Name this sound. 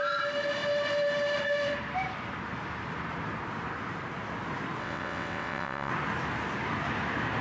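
steam whistle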